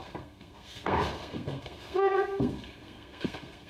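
A wooden chair knocked and dragged on a tiled kitchen floor as someone sits down at the table: a sharp knock about a second in, then a short squeak near the middle.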